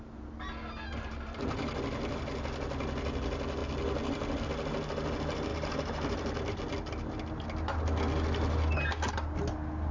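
Industrial single-needle lockstitch sewing machine stitching a side seam. It starts about half a second in, runs steadily, gets louder near the end and stops just before the end, over a low steady motor hum.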